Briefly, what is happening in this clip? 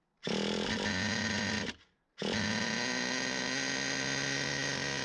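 Traxxas Nitro Slash's small nitro engine running at a high idle.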